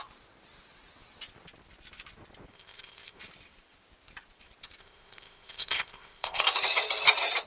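Light metallic clinks and rattles of hand tools and a manual gearbox being worked loose from the back of an engine. It is faint at first, with a busier stretch of clinking and rattling from about six seconds in.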